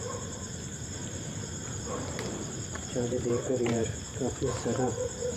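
Crickets trilling steadily in a continuous high chorus, with a sharp click about two seconds in and low murmured voices between about three and five seconds in.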